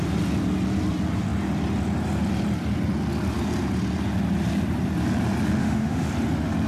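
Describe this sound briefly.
Several stock car engines running on a dirt track, a loud, continuous drone whose pitch wavers up and down as the cars accelerate and pass.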